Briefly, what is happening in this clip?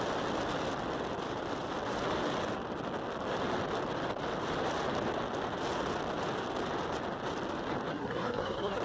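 Steady wind rushing over the microphone of a camera carried on a moving vehicle, mixed with the vehicle's running and road noise.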